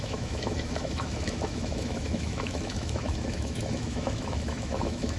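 Chicken pieces and broth at a rolling boil in an enamel stockpot: steady bubbling with many small irregular pops.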